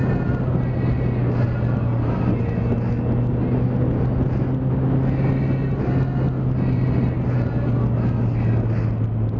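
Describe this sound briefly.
Sport motorcycle cruising at a steady speed, its engine running at an unchanging low pitch under a heavy rush of wind noise on the microphone.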